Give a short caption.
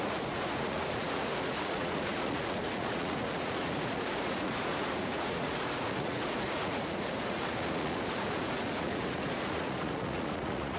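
Loud, steady wind and road noise from a moving car.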